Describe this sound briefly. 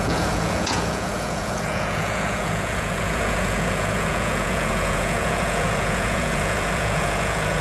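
Caterpillar E120B hydraulic excavator's diesel engine running steadily as the machine works.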